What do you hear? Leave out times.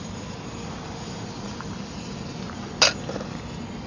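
Carp rod and spinning reel being handled.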